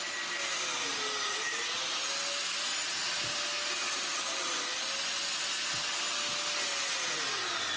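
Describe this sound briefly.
Corded angle grinder running continuously, grinding through the welds on a transformer's steel lamination stack. Its motor whine sags in pitch several times as the disc bites into the steel and climbs back as it frees up, over a steady grinding hiss.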